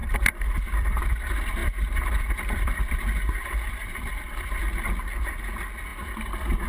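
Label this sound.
mountain bike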